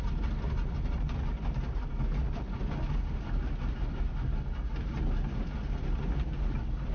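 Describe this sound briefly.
Old Datsun 620 pickup rolling over rough grassy ground, a steady low rumble with rattles and knocks from the body.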